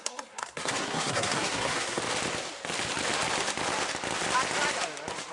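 A string of firecrackers going off in a rapid, continuous crackle that starts suddenly about half a second in, after a few scattered pops, and dips briefly about halfway through.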